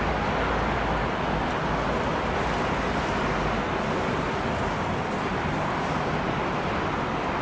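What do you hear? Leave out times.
Steady roar of engine and traffic noise.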